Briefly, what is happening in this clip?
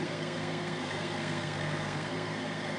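Case mini excavator's diesel engine running steadily while the boom and bucket dig into the dirt.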